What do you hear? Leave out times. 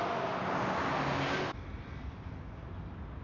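Car driving at speed.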